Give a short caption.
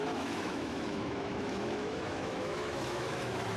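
Several dirt late model race cars' V8 engines running hard around a dirt oval, their pitch rising and falling as the cars brake into and power out of the turns.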